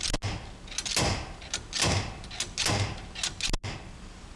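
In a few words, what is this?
slide hammer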